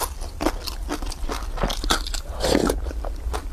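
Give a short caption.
Close-miked biting and chewing of a pan-fried beef pie, a dense run of crunches and mouth clicks, with a few sips of soup from a spoon.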